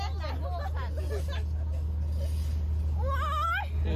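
Women's voices chatting, with a high-pitched exclamation near the end, over a steady low hum.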